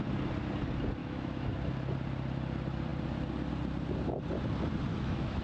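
A large engine idling close by: a low, even hum that holds one pitch, over general street noise.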